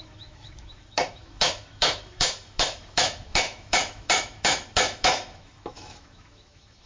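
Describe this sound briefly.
Hammer striking a chisel held against a block of wood, cutting into it by hand: two blows.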